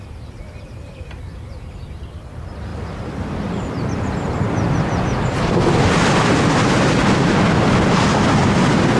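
North Sea waves breaking on a sandy beach: steady surf that fades up from near quiet over the first half and then holds.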